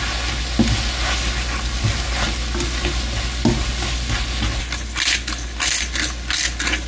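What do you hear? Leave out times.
Stir-fried ramen noodles and cabbage sizzling in a wok as they are tossed with a wooden spatula and chopsticks.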